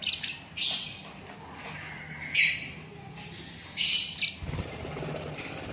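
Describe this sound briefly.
A 24-day-old lovebird chick giving short, high chirps at irregular intervals.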